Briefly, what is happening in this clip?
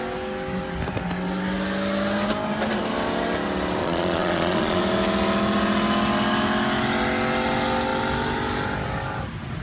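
Car engine at full throttle, heard from inside the cabin.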